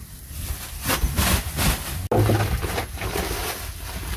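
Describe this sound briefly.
Dry poultry litter being scooped and poured into a woven plastic sack, with rustling and scraping as the sack is handled.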